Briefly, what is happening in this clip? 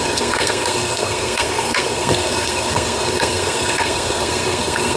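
Small screwdriver turning a tiny screw into a scale model engine's top cover: irregular light clicks and taps of tool, screw and parts.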